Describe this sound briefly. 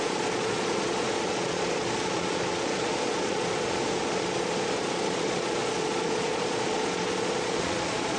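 Washing tank of a waste-plastic recycling line running: its water mill churning water and plastic flakes, with a steady motor hum underneath, loud and continuous.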